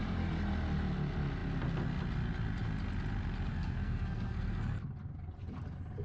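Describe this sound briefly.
Mercury 25 hp two-stroke outboard motor running on a jon boat.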